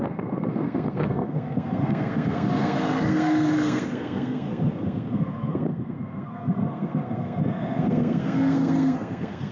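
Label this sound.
car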